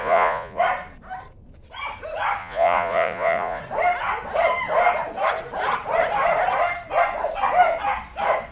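A dog barking over and over in a quick, steady run, with a short pause about one and a half seconds in.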